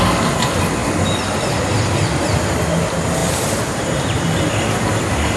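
Outdoor background noise: an uneven low rumble with a faint hiss above it.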